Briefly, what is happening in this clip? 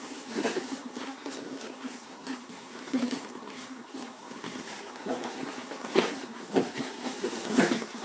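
Cardboard collector's box being worked out of its tight outer sleeve: a continuous dry rubbing and scraping of card against card.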